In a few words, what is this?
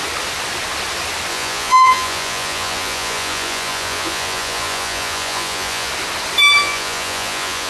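violin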